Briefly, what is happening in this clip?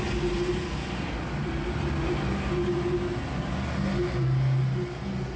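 Portable gasoline generator on a pushcart running steadily, supplying power to the lights of a procession float.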